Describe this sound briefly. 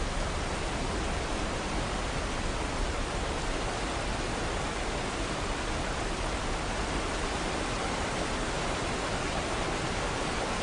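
Rushing white water of a mountain river tumbling over boulders below a cascade: a steady, even rush of water with no breaks.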